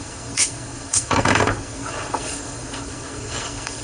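A few sharp clicks and a short rattle from metal multimeter test probes and their leads being handled and set against the calculator's circuit board, over a faint steady hum.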